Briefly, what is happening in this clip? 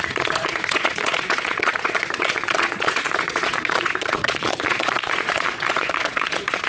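A group of people clapping hands in steady, continuous applause.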